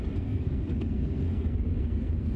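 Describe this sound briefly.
A car driving along a road, heard from inside the cabin: a steady, deep rumble of engine and tyres.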